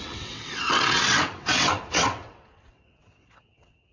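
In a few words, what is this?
cordless drill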